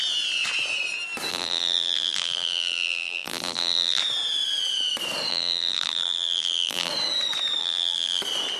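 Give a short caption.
Aerial fireworks display.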